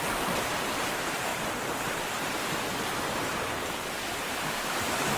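Steady rushing wash of ocean surf, swelling a little near the end.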